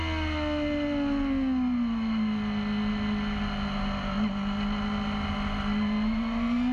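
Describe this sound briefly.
Racing sport motorcycle's engine at high revs, heard from on board.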